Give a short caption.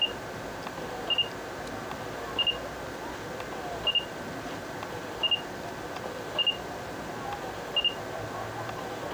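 Samsung NX10 camera's autofocus-confirmation beep.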